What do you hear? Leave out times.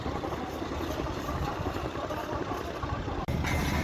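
Construction-site background noise with a heavy engine running.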